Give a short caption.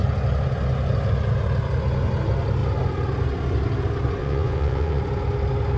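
Diesel engine of a truck-mounted knuckle-boom crane running steadily while the crane holds and moves a slung boat.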